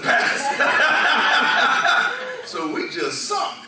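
A man's voice preaching loudly, with chuckling laughter.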